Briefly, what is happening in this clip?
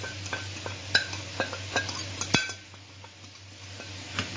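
Metal fork scraping and tapping on a ceramic plate, knocking ground spices off it into a steel bowl.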